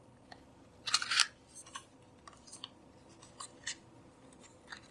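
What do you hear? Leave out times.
Small cardboard box being handled and its inner tray slid open: quiet papery scrapes and rustles.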